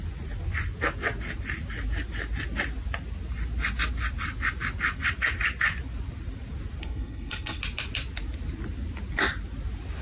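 Slime being squeezed and worked by hand, making faint runs of small crackling pops, about seven a second, in three bursts, with one sharper pop near the end.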